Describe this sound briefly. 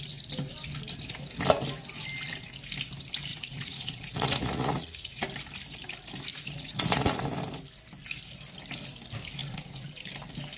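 Tap water running steadily into a stainless-steel sink while small crabs are rinsed one by one under the stream; the splashing swells louder several times as a crab is worked under the water.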